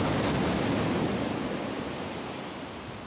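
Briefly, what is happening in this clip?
Small waves breaking and washing up a pebble beach.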